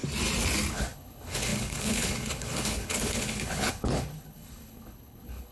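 Long leather lace being drawn through the stitching holes of a leather rifle scabbard, a dry rasping rustle in two pulls, the second longer. A single sharp knock just after four seconds is the loudest sound.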